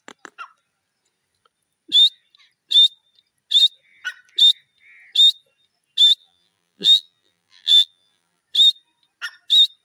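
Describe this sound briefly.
Grey francolin calling: a quick chattering run of short notes.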